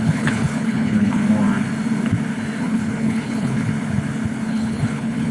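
Steady low hum of running equipment, with a couple of faint clicks about half a second and two seconds in.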